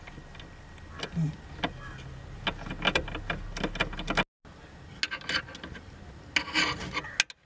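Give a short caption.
Hands working a thin wire pin and metal fittings under a van's dashboard: scattered clicks, small metal clinks and rubbing, with a few abrupt breaks.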